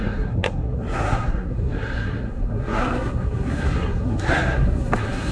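A hiker breathing hard from the climb, with quick, noisy breaths in and out about every half to three-quarters of a second. A single sharp click comes about half a second in.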